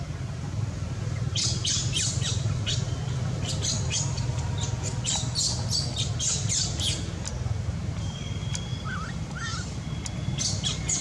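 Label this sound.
animal calls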